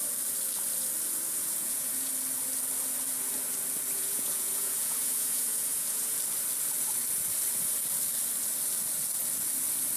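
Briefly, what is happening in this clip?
Hose water spraying onto a metal gas grill: a steady hissing splash of water running off the grill.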